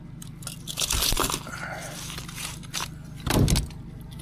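Boat's outboard motor idling steadily, with two short bursts of loud knocking and rattling in the boat, about a second in and again near three and a half seconds in.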